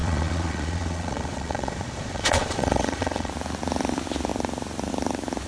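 Long-haired cat purring close to the microphone, a steady low rumble. A sharp knock a little under two and a half seconds in as the cat knocks the phone over.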